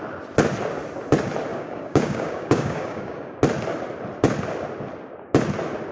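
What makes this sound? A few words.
fireworks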